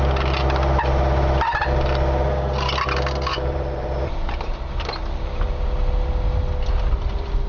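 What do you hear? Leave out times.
Mini excavator engine running while its Engcon tilt rotator grapple sets a boulder, with rock knocking and scraping against rock.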